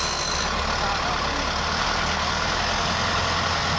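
Engines of stationary trucks and cars idling in a traffic jam, a steady low hum, with a brief hiss in the first half-second.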